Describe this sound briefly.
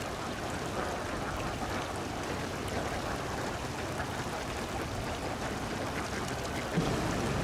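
Domestic ducks splashing and bathing in shallow muddy water: a steady watery rustle.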